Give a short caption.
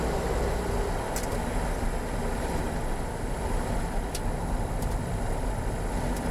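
Car engine running, with a steady low rumble heard from inside the cabin as it drives a rough, muddy track.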